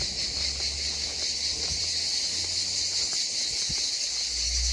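Steady high-pitched drone of a summer insect chorus in the trees, with a low rumble underneath that drops away briefly about three and a half seconds in.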